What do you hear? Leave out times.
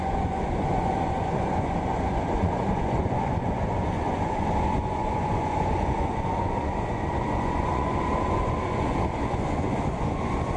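Go-kart engine running at speed.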